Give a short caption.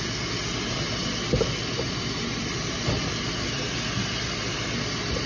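Cubes of seasoned beef sizzling steadily in hot olive oil in a pot, with a few light taps of a utensil against the pot.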